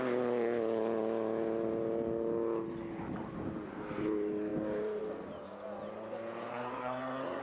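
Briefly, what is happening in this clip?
Suzuki Swift Sport Hybrid rally cars' 1.4-litre turbocharged four-cylinder engines running hard on a tarmac stage. The engine note holds at high revs, rises and falls with the throttle, and drops sharply at gear changes through the hairpin.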